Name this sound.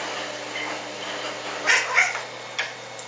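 cat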